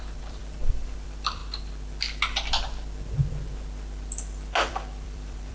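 Computer keyboard typing in short bursts of keystrokes as a username and password are entered, then a single mouse click about four and a half seconds in.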